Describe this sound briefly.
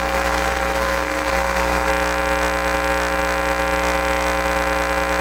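Steady electrical hum made of several constant tones with a faint hiss above, unchanging throughout.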